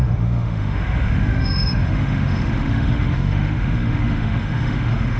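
A vehicle engine running close by with a steady low rumble, its pitch wavering slightly.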